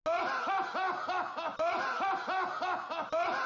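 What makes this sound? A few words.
laughter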